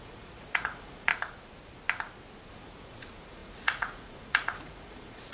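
Buttons on a SofaBaton X1 universal remote control clicking under the thumb: about six presses, most heard as a quick double click.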